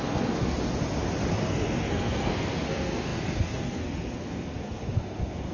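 Surf rushing on the beach with wind buffeting the microphone in low, gusty rumbles. The higher hiss of the surf eases off about two thirds of the way through.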